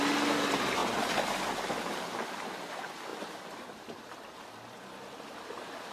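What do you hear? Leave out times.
Range Rover Sport driving slowly over a wet, muddy woodland track.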